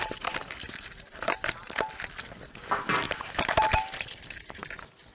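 Handling noise from a mobile phone and handheld camera: a scattered series of sharp clicks and knocks, some in quick clusters, over a faint steady hiss.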